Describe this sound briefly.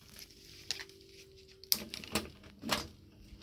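Small plastic five-bladed ceiling fan starting up: a series of clicks and knocks.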